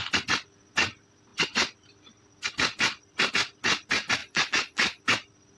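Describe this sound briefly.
Round hand file rasping on a bare metal pistol frame.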